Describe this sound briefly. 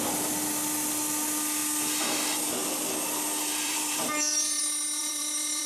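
The high-speed spindle of an aluminium profile CNC machining center cuts an aluminium extrusion with a steady high whine.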